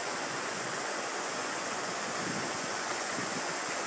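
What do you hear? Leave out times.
Steady rush of a small mountain stream, an even hiss that does not change, with a few faint soft knocks now and then.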